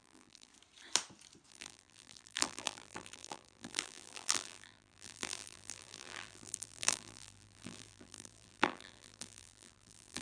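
Clear plastic bag crinkling and rustling as the box inside is worked out of it, with irregular crackles and a few sharper snaps.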